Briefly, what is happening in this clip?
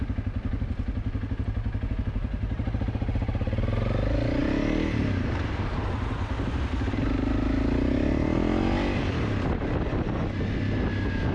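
Honda CRF300L Rally's single-cylinder four-stroke engine running under way, with a steady rumble.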